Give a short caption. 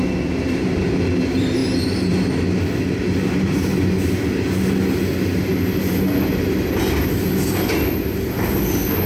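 Hopper wagons of a freight train rolling past on the rails just behind its Pacific National TT-class diesel locomotives.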